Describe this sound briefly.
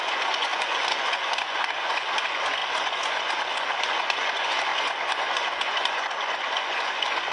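Audience applauding.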